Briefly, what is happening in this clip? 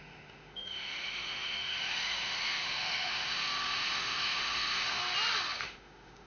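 Cordless drill with a tapered bit widening a hole in a plastic antenna housing.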